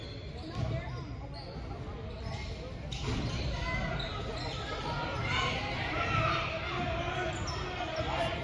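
Basketball bouncing on a hardwood gym floor in a large, echoing hall, with spectators' voices and shouts that grow louder from about two and a half seconds in.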